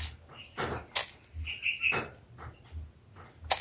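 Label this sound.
dove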